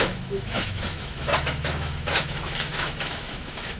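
Plastic bubble wrap rustling and crinkling in short, irregular crackles as it is pulled out of a shipping box and handled, over a steady low hum.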